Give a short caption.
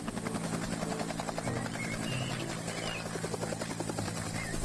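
Bell UH-1 (Huey) military helicopter hovering low, its two-bladed main rotor chopping fast and evenly over a steady engine hum.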